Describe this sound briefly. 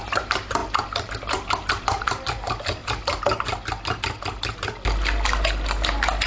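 A fork beating eggs in a ceramic bowl.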